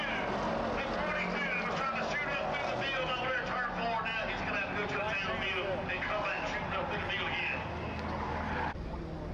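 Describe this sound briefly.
A pack of Ford Crown Victoria stock cars racing on a dirt oval, their V8 engines running together in a steady din, many pitches rising and falling as the cars accelerate and lift through the turns.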